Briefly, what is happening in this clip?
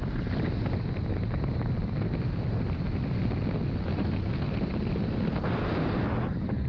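Wind buffeting the microphone of a snowboarder's action camera as a steady loud rumble, with the hiss of the snowboard sliding through powder snow swelling and fading with the turns.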